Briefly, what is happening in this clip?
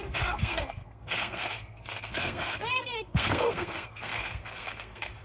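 Trampoline mat thudding and rattling as a boy bounces and lands on it, picked up by a phone lying on the mat, with several short wordless cries or calls from the boys.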